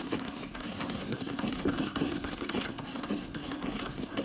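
A 1912 Singer 127 treadle sewing machine, a vibrating-shuttle machine, running steadily under foot power, its needle bar and mechanism making a rapid, even run of clicks. It is stitching through fabric with no bobbin or thread in it.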